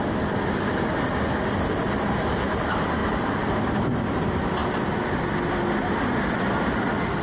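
Kalmar RTD1623 log handler running as it drives, a steady, noisy machine sound with no clear engine tone.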